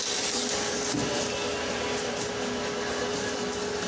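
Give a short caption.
Two spells of plastic rustling and scraping as powder is scooped out of a bag-lined plastic jar.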